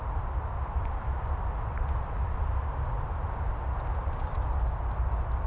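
Wind rumbling on the microphone of a handheld camera, with a continuous run of soft, quick footfalls on grass.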